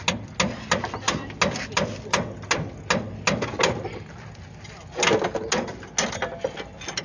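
Metal hand tools clicking and knocking on metal fittings under a vehicle: a quick run of sharp clicks, several a second, with a short lull about four seconds in before a louder cluster.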